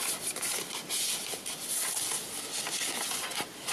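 Soft, irregular rustling and brushing of paper as the pages and tucked-in tags of a handmade journal are turned and handled.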